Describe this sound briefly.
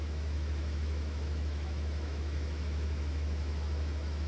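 Diesel engine of a standing passenger train idling: a steady low drone with an even hiss over it.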